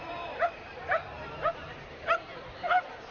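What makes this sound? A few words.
dog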